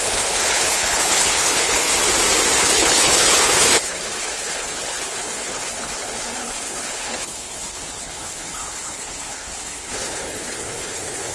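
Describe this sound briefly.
Fountain jets splashing.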